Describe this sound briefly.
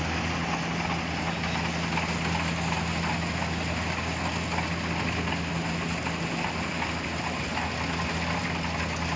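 Kubota rice combine harvester's diesel engine running steadily at working speed while harvesting, a low, even hum with machinery noise over it.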